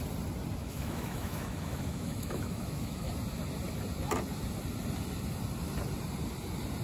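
Fast-flowing river water rushing steadily, with wind buffeting the microphone. A single sharp click sounds about four and a half seconds in.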